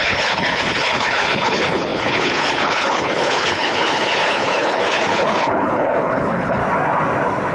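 EF-18 Hornet fighter jet's twin turbofan engines flying past on approach, a dense roar with a high whine that slides slowly down in pitch. About five and a half seconds in, the sound cuts abruptly to a duller aircraft engine drone without the whine.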